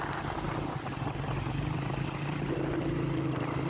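Motorcycle engine running steadily under way, with wind and road noise. Near the end a truck's engine grows louder as the truck comes alongside.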